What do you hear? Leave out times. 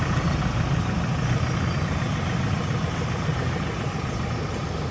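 A car's engine running steadily with a low rumble that slowly grows quieter.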